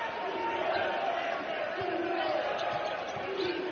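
Basketball arena background during play: a low crowd murmur with a few faint ball bounces on the hardwood court.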